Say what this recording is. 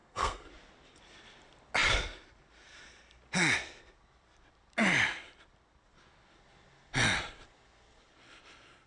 Sound effects > Human sounds and actions
Me just breathing, coughing into a mic.